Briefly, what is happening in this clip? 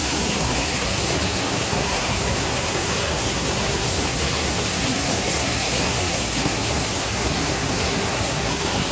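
Waterfall in heavy flow: a loud, steady rush of falling water.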